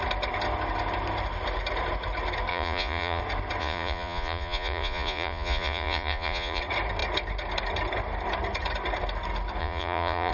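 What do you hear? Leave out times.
Class 3 off-road race truck's engine running under load on a rough dirt road, its pitch rising and falling with the throttle. The truck's body and suspension rattle constantly over the bumps.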